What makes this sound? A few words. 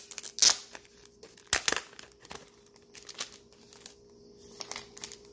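plastic sleeve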